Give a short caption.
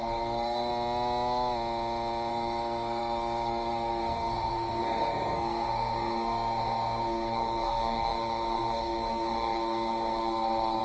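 Two-stroke motorized-bicycle engine kit with an AF80 crank and 49 mm cylinder running at a steady cruising speed.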